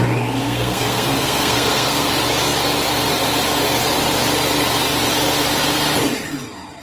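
DeWalt jobsite table saw switched on with a sudden start, running steadily with a motor whine while a pine strip is pushed through the lowered blade to cut a shallow groove. It is switched off about six seconds in and winds down with a falling pitch.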